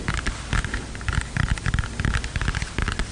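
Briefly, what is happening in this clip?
Close-miked tapping on plastic objects.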